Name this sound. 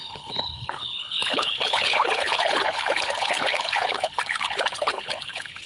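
water splashing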